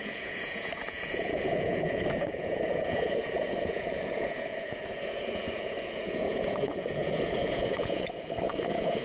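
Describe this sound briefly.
A scuba diver breathing through a regulator underwater: long spells of bubbling exhaust noise alternate with shorter, higher hisses, with scattered sharp clicks throughout.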